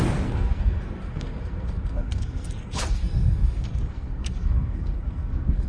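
Kayak paddle stroking into calm water with a short splash at the start, followed by a low steady rumble and a few light knocks and clicks from the paddle and kayak.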